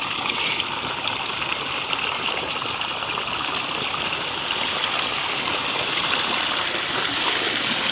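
Water running steadily out through a drainage outlet into a mesh fish net, a continuous rushing that grows a little louder in the second half.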